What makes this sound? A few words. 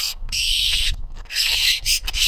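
bird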